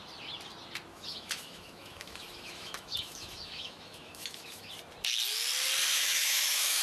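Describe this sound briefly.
Light taps and handling noises.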